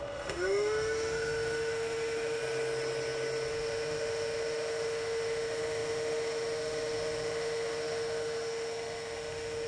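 Cooling fans of a Loyaltech ETC mining unit and its power supply starting at power-on: a whine rises for under a second, then settles into a steady high whir over a low hum.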